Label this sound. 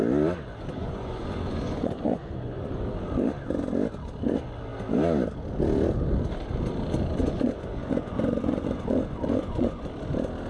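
dirt bike engine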